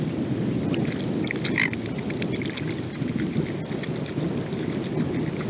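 Wind buffeting the microphone, a steady low rumble, over light splashes from mute swans feeding in the water; a brief higher-pitched call sounds once about one and a half seconds in.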